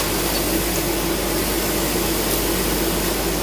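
Steady mechanical hum of a CO2 laser cutting machine's running fans and pumps, with one steady tone in it. A short sharp click comes near the end.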